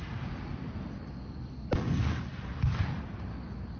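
Aerial fireworks shells bursting: two sharp booms about a second apart, roughly two seconds in, each followed by a rolling echo.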